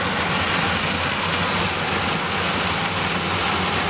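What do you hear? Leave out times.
Claas Lexion 760 TT combine harvester working under load, harvesting maize with a nine-row Geringhoff corn header.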